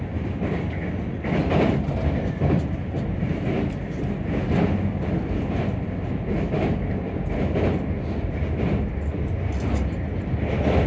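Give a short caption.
Keisei Skyliner electric train running at speed, heard from inside the passenger car: a steady rumble of wheels on rail with frequent, irregular clicks and knocks from the track.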